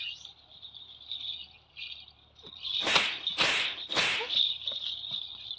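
Crickets chirring steadily, with three short, loud swishing noises about three seconds in.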